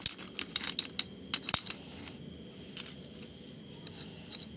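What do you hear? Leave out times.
Small rectangular stone bars clinking and scraping against one another as a finger moves them about in a pile.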